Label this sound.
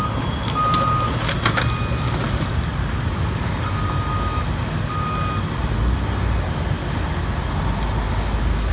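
excavator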